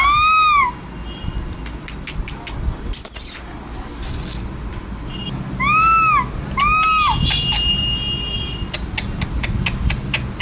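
Rose-ringed parakeet calling: short arched whistled notes, two near the start and two more around six to seven seconds in, with two harsh screeches about three and four seconds in, and runs of sharp clicks between and after them.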